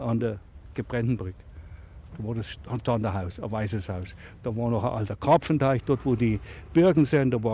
Produktion: Deutschlandradio Kultur/Norddeutscher Rundfunk 2009